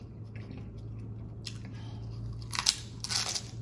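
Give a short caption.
Close-miked mouth sounds of a person eating: steady chewing with soft smacks and crunches.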